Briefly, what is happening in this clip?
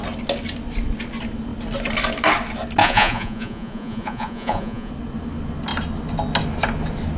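Desoldered electrolytic capacitors being wiggled and pulled out of a TV power-supply board by hand: scattered small clicks, taps and clinks, with a few sharper knocks.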